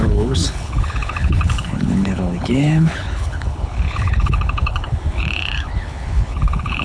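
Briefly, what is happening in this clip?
Frogs calling repeatedly.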